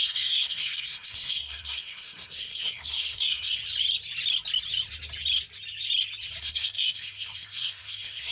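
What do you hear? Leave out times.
Budgerigars chirping and chattering continuously in dense, rapid, overlapping warbles, over a steady low hum.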